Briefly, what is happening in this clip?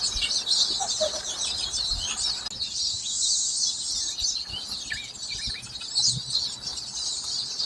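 A dense chorus of many small birds chirping, high and continuous, with scattered low bumps underneath.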